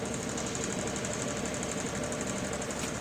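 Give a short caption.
Electrolux Mini Silent 3 kg washing machine in its high-speed spin cycle, running steadily with a fast, even rattle and hum. The spin shakes the sink beside it, which is not yet fastened down, so it vibrates along with the machine.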